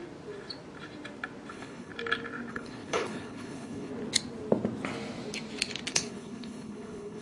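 Small metal parts of a Marlin 39A lever-action rifle being handled during reassembly: scattered light clicks and scrapes, with a few sharper clicks about four and six seconds in.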